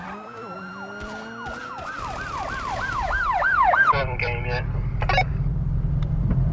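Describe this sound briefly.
Siren wailing, its rise and fall speeding up into a fast yelp and growing louder.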